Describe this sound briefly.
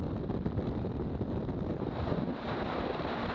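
Wind rushing over the microphone of a motorcycle-mounted camera at about 50 mph, buffeting unevenly, with the BMW R1200GS's boxer-twin engine running underneath.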